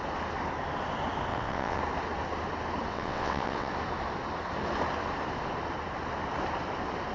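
Steady wind and water noise on a fishing boat's microphone, with a short knock just after the start and two quick sharp clicks near the end.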